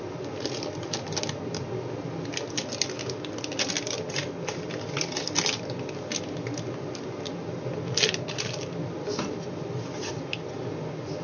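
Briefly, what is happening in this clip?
Packaging of a Gunpla model kit being handled and unpacked: crinkling, rustling and small tearing sounds coming in repeated short bursts, with light clicks of parts and box being moved.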